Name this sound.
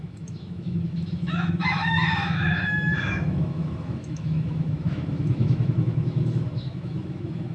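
rooster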